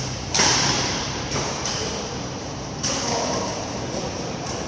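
Badminton rackets striking shuttlecocks in a large echoing hall: a string of sharp hits, the loudest about half a second in and again near the end, over steady hall noise.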